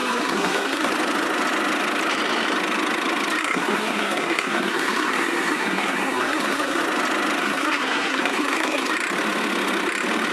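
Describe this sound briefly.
An engine running steadily at an even level, with no change in speed.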